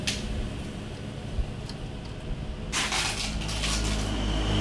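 Two-stroke motorcycle engine idling low and steady through an aftermarket muffler, with a few short rasping noises as a hand works at the muffler outlet, the longest about three seconds in.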